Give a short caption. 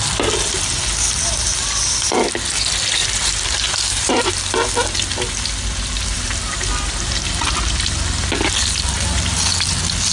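Small whole fish frying in hot oil in a steel wok, sizzling steadily.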